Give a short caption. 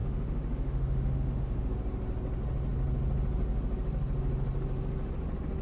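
Light tour helicopter's engine and rotor noise heard from inside the cabin in flight.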